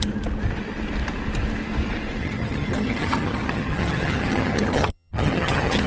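Wind rushing over the camera microphone and tyres running over rocky singletrack as an electric mountain bike rides the trail, with scattered sharp clicks and rattles from the bike. The sound cuts out for an instant near the end.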